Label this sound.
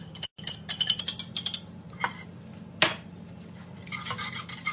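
whisk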